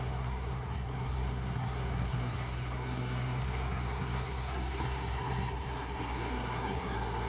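Swaraj 744 XT tractor's three-cylinder diesel engine running steadily under load; near the end its revs drop and the sound eases off.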